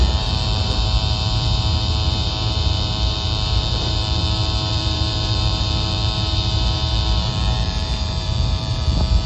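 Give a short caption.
Pen-style tattoo machine buzzing steadily as its needle works red ink into skin, with a couple of low bumps along the way.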